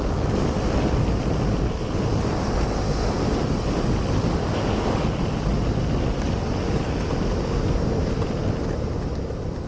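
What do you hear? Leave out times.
Wind and road noise rushing over the mic of a Suzuki Burgman 125 scooter riding at speed.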